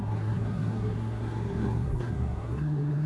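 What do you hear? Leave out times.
Small-block Chevy V8 of a square-body Chevy C10 drift truck revving hard.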